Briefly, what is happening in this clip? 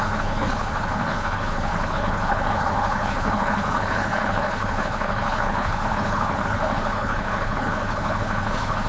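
Steady engine drone and road noise heard from inside a route-taxi minibus.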